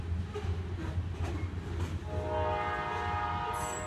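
A diesel-hauled freight train rumbling on the rails, with irregular wheel clicks. A little over two seconds in, the locomotive's air horn sounds one long blast, several tones held together, which carries on to the end.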